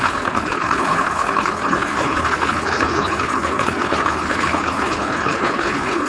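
Powertrac tractor's diesel engine running steadily as it drives along a rough dirt track, heard close from the driver's seat; its low drone grows a little stronger about two and a half seconds in.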